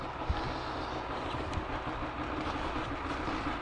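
Snowmobile engine running steadily, with a continuous rattling drone.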